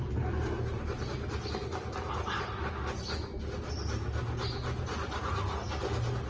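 Shaving brush working wet lather on the face: a steady, crackly swishing of bristles through the foam in repeated strokes, the lather freshly thinned with extra water.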